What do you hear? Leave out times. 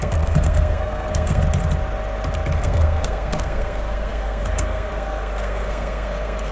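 Typing on a computer keyboard.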